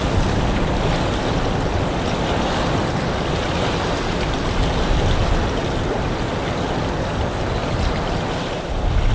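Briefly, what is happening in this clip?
Small waves lapping and sloshing at the edge of a glacial lake.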